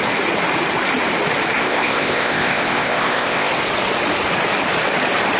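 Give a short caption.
Rocky stream rushing and splashing through a small cascade between boulders, heard close to the water as a steady, full rush.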